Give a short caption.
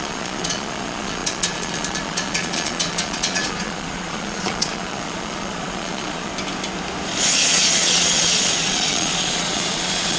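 Light metallic clicks as a hose clamp band is worked around an exhaust pipe and its springs.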